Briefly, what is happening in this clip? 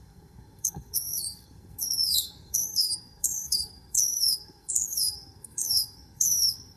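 A single sharp click.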